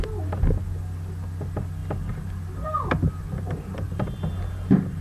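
Steady low electrical hum picked up by the computer's microphone, with scattered short clicks and a couple of brief faint voice-like sounds.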